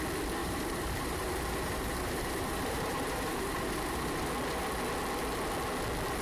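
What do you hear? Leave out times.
Steady rumble of a gravity racer's wheels rolling fast on asphalt, with a constant hum and vibration.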